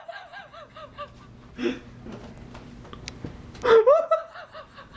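A man laughing in two fits: a high-pitched laugh that breaks into a quick run of short pulses and fades, then a second loud burst about four seconds in.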